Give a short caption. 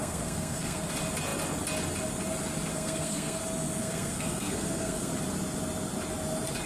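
Gantry crane's electric hoist running with a steady whine over a low rumble as it lowers a suspended load.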